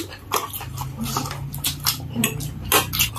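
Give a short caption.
Close eating sounds of people eating rice and curry by hand: irregular wet clicks of chewing and lip-smacking, with occasional clinks of a fork and fingers against plates.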